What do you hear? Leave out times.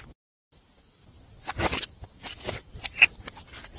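Glossy slime being squished and pulled by hand.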